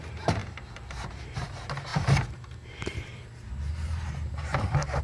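A few light knocks and clicks with some rubbing: a plastic stereo head unit being handled in its snug-fitting wooden box.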